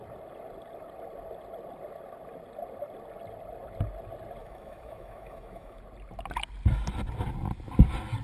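Steady rushing of flowing stream water heard underwater through the camera. About six and a half seconds in, the camera is pulled up out of the water with splashing and several sharp knocks of handling.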